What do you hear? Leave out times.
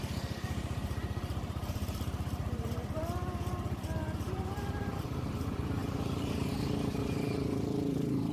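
Small motorcycle engine running steadily on the move, with road noise.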